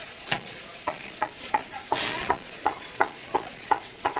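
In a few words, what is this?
utensil knocking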